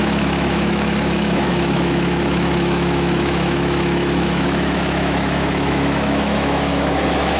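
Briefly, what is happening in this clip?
Small gasoline engine on a sewer-jetting trailer running steadily at a constant speed.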